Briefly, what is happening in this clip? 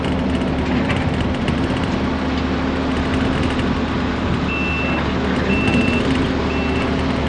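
Kubota SVL65-2 compact track loader's diesel engine running steadily.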